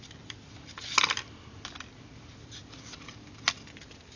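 Trading cards and the phone being handled: soft clicks and rustles, with a louder clattering cluster about a second in and a single sharp click near the end.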